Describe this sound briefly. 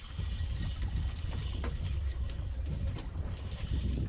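Uneven low rumble of wind and sea against a fishing boat under way, with a few light knocks.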